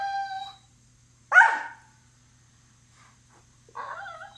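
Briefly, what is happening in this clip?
Dogs play-wrestling and vocalising.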